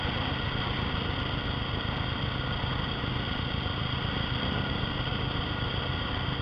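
Single-cylinder four-stroke dual-sport motorcycle running steadily under way, heard through a helmet-mounted camera with a steady rush of wind and road noise.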